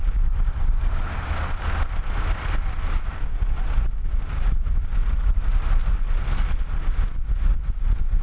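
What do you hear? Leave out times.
Tractor diesel engine running steadily, with a low rumble.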